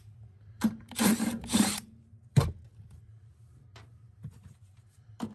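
Milwaukee Fuel cordless driver running in several short bursts on sheet-metal screws, with a longer run near the end. A single sharp click comes about two seconds in.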